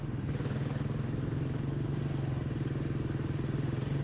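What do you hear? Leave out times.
Onboard sound of a quarter midget's Briggs & Stratton Animal single-cylinder engine running hard at racing speed, its pitch wavering a little as the throttle eases and picks up through the turns.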